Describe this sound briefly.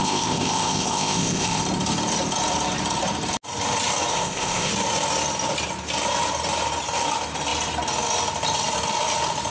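Manual chain hoist being hauled, its chain rattling and clicking continuously with metal clinking, as an engine block is lifted, over a faint steady hum.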